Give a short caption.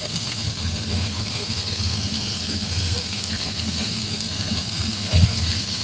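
Beef cubes and sliced onions sizzling and crackling steadily in a hot frying pan.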